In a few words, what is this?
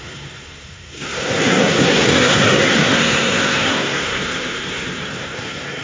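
ocean waves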